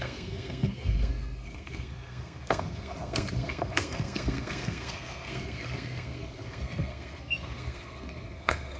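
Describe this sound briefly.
Electric meat grinder running, its auger crushing and grinding a chocolate-filled wafer ice cream cone, with a crackling crunch over the motor's steady hum.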